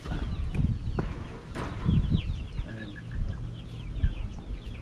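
Chickens clucking and chirping in a run of quick high calls, with a few sharp knocks in the first two seconds.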